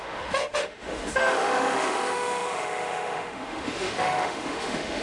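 Union Pacific EMD SD70ACe diesel locomotive's air horn sounding for a grade crossing: a short blast about half a second in, a long blast from about a second and a half to three and a half seconds, and a brief last blast just after four seconds. Between and after the blasts the freight cars roll past with wheel clatter.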